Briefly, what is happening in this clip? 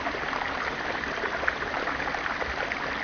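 Shallow stream water running steadily over rocks.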